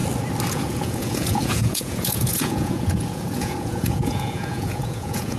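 Dry grass stalks and thin twigs rustling and crackling as they are handled over a small, freshly lit smoky fire, with a few sharp snaps about one and a half to two seconds in. A faint steady tone runs underneath.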